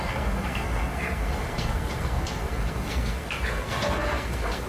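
A few short bird chirps over a steady low rumble, with scattered soft clicks and rustling.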